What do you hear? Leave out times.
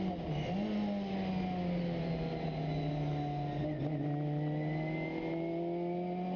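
Abarth 1000 TC's rear-mounted four-cylinder engine at racing speed, heard from inside the cabin. Its pitch sinks and climbs through the corners, holds steady on the straights, and dips sharply a few times at gear changes.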